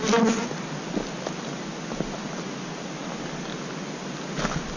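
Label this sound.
insect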